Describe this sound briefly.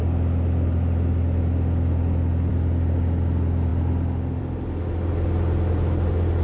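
Single-engine light aircraft's engine and propeller droning steadily, heard from inside the cabin during the climb to jump altitude.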